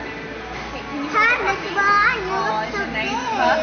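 A child's voice making high-pitched, wordless vocal sounds, with other voices around.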